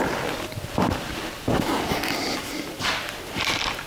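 Handling noise from a tripod being taken off a rack and carried: a knock right at the start, then a few faint knocks and clatters with footsteps.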